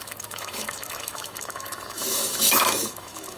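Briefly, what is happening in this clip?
A plastic spatula stirring thick mutton curry in an aluminium pot, faint.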